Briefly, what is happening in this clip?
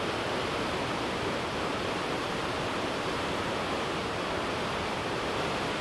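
Cascada Los Alerces, a large waterfall on the Manso River: a heavy volume of glacial water falling and crashing into the gorge, a dense, steady rushing that does not change.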